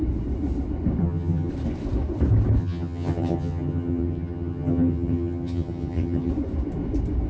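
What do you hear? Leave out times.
Steady low rumble of a moving passenger train, heard from inside a business-class coach of the KA Malabar, with occasional sharp wheel clacks on the rails.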